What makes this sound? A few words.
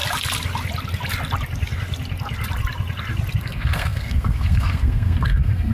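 cast net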